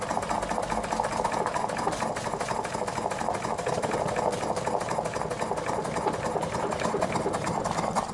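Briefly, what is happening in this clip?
Mamod SP8 model steam engine running steadily, with a rapid, even mechanical beat of small ticks.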